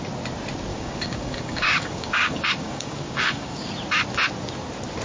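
Small songbirds at a seed feeder giving short, harsh chirps, about eight scattered through the middle and end, several in quick pairs.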